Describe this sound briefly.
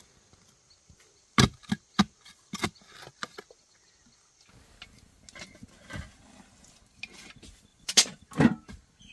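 Irregular knocks and clacks of firewood and metal cookware at an open wood fire, as sticks are prodded into the fire and a cast-iron skillet is set on the iron trivet.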